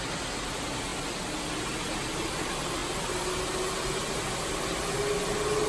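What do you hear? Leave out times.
Automatic tunnel car wash heard from inside the car: a steady hiss of foam and rinse water spraying onto the windshield and body.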